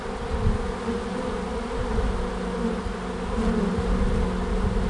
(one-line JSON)
{"title": "Langel, Köln, Deutschland - Bienen Ende März / Bees at the end of march", "date": "2014-03-29 12:00:00", "description": "Noch eine Aufnahme der Bienen.\nOne more Recording of the bees.", "latitude": "50.84", "longitude": "7.00", "timezone": "Europe/Berlin"}